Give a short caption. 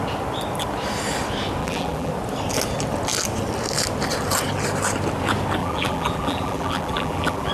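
Close-miked eating of spicy papaya salad with blood cockles: biting and chewing.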